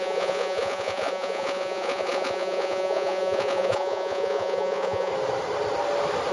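Lionel 2373 Canadian Pacific O-gauge model train running steadily around three-rail track: a continuous whir of its electric motors and gearing with the rumble of its wheels on the rails as it passes by.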